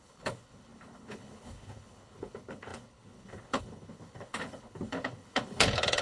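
Light knocks and clicks of someone moving about a small boat cabin, then a loud rasping creak for just under a second near the end as the wooden cabin door is passed.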